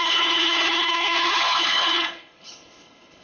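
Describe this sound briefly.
Electric retractable nose landing gear of a radio-controlled Piper Twin Comanche model being cycled.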